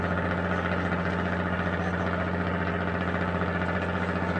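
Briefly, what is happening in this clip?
Fishing boat's engine running steadily at a constant speed, a loud, unchanging low drone.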